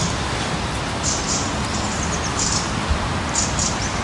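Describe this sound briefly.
Garden ambience.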